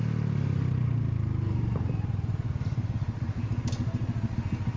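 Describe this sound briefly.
Honda Grom's small single-cylinder four-stroke engine heard from the rider's seat while riding slowly in heavy traffic.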